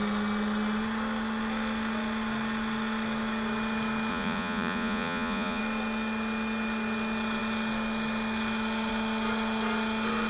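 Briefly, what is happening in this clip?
Small brushless outrunner motor running on a wooden test plate for a balance check.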